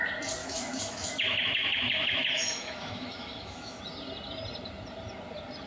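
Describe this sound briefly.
Nightingale singing at dawn: separate phrases of whistles, clicks and fast repeated notes.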